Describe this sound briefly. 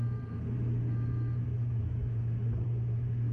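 Aircraft cockpit noise in flight: a steady low hum.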